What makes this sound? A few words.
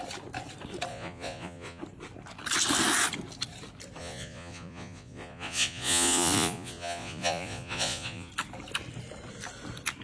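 eating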